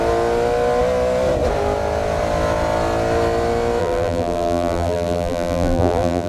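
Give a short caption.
On-board sound of a Ford Mustang race car's V8 engine under full throttle.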